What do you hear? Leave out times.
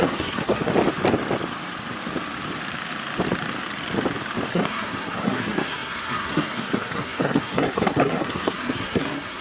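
Steady wash of breaking surf with wind gusting on the microphone.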